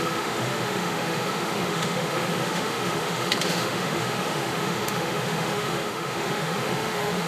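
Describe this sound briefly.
35mm film-handling machinery in a projection booth.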